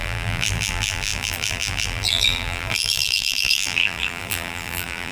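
Indian ringneck parakeets chirping: a quick run of short high notes, then a louder burst of chatter about two and a half seconds in.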